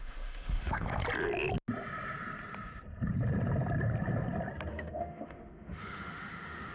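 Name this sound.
diver breathing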